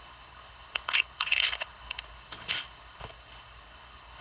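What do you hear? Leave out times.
Small plastic and clay slime toppings being handled and dropped into a glass bowl of slime: scattered light clicks, snips and rustles in a few short clusters.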